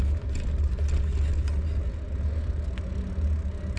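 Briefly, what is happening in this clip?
Bicycle rolling along a paved path, heard through a handlebar-mounted camera: a steady deep rumble of wind and tyre vibration on the mount, with scattered small clicks and rattles.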